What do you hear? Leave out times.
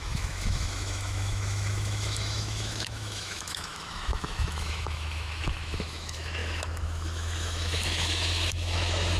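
Small boat under way on the water.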